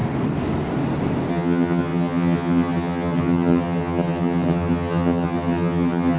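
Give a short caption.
Bombardier-built TTC T1 subway train approaching slowly through the tunnel: a steady low rumble in the underground tunnel.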